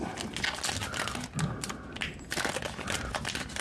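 Trading card pack wrapper being torn open and crinkled by hand: a run of irregular crackles and small rips.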